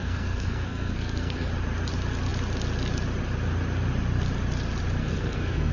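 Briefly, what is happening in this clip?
Water running from a campground tap and splashing onto the ground, with scattered drips, over a steady low hum.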